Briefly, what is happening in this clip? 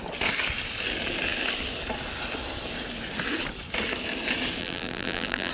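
Mountain bike rolling fast over a dirt trail: a steady rush of tyre and rattle noise with wind on the microphone, and a few sharp knocks from bumps.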